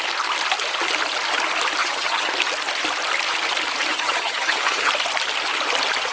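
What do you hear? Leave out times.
Rushing river water, a steady, even rush with no breaks.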